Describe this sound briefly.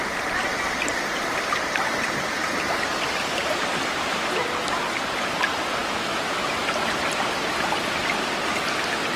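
Steady, even rush of water from a waterfall pouring into its river.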